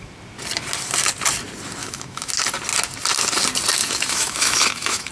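Small clear plastic bag of metal jump rings crinkling as fingers handle it: irregular crackles that start about half a second in and come and go.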